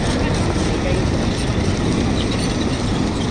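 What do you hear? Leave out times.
Indistinct chatter of passers-by over a steady rumble of road traffic.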